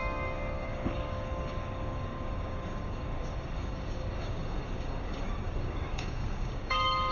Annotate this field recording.
Under the heat of midday in Ventspils bazaar. Carillon. Sennheiser ambeo headset recording